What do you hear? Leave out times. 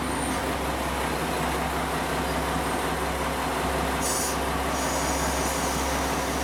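JR Kyushu KiHa 147 diesel railcar standing at a station platform, its engine idling with a steady low hum.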